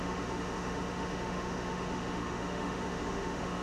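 Monarch 10EE toolroom lathe running, a steady hum with a few held tones.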